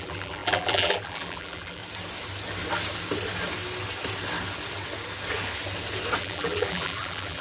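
Spices being stirred into mutton heart and liver frying in a kadhai: a spatula scraping and clinking against the pan over a steady sizzle. A short loud clatter about a second in.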